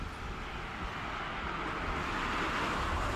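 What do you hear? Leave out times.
Road traffic going by.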